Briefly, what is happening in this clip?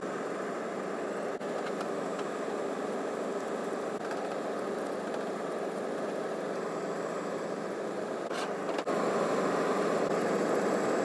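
Cleaning fluid streaming from a parts washer's nozzle and splashing into the tub and over aluminium engine cases as they are rinsed.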